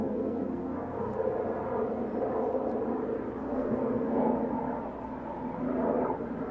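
AgustaWestland AW169 air ambulance helicopter flying past overhead: steady rotor and twin-turboshaft engine noise that swells and eases a little as it passes.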